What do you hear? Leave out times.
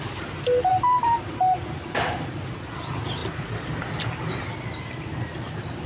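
Outdoor ambience of birds chirping in a rapid run of short, high, falling notes over a steady high whine.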